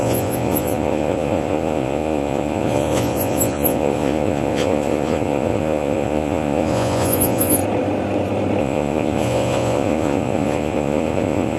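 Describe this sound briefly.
Benchtop drill press motor running steadily while its bit bores holes in a wooden board.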